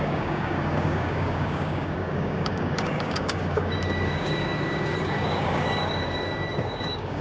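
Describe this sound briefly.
Diesel semi-truck engines idling with a steady low hum, under wind noise.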